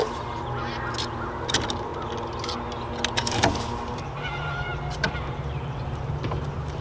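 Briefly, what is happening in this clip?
Farm poultry calling: scattered short calls, some honks and quacks, over a steady low drone.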